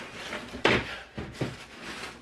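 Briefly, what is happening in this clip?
Cardboard gift box being handled and opened: scattered knocks and scrapes of the box and lid.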